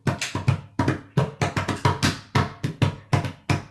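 Hand slapping and tapping a thick wooden tabletop in a quick, fairly even run of knocks, about four a second, showing the sound the table makes.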